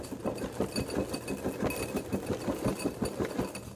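Honey Nut Cheerios poured from the box into a bowl: dry cereal pieces landing in a steady stream of rapid, irregular clicks.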